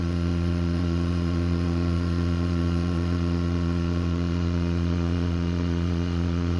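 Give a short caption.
Small outboard motor running steadily as it pushes the boat along.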